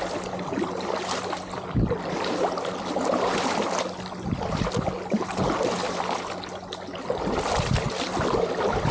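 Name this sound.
kayak paddle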